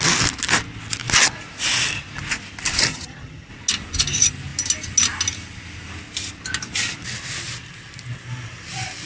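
Irregular metallic clicks, clinks and scrapes of a wrench working on bolts in an engine bay, loosening the compressor's mounting bolts.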